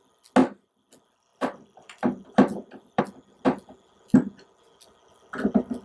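Screwdriver turning a small screw back into a sheet-metal cover, giving a series of sharp clicks about two a second, with a denser clatter near the end.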